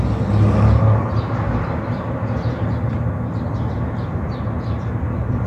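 A car driving off along the street: a low engine and tyre rumble that swells about half a second in and then settles. Birds chirp faintly and repeatedly above it.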